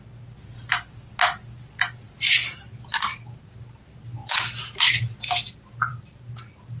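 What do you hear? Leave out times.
Hands handling a small object close to the phone's microphone.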